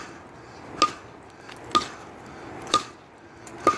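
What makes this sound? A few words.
axe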